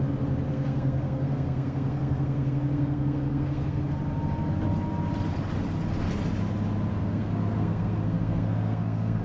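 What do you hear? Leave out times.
Route bus's diesel engine running at a steady cruise, heard from inside the passenger cabin, with a few light rattles.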